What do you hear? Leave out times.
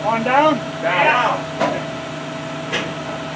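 Steady hum of running machinery holding one unchanging pitch.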